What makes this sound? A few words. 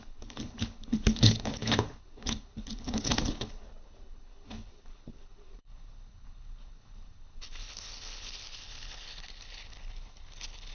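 slime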